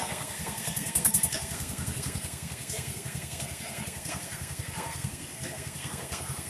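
An engine idling: a steady, rapid low throb.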